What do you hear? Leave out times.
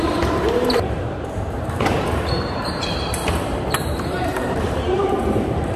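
Table tennis ball clicking off the table and the paddles in short rallies: sharp, irregular ticks.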